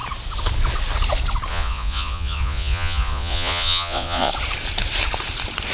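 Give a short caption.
Pond water splashing and sloshing as a cast net is hauled in through the shallows, with fish thrashing at the surface.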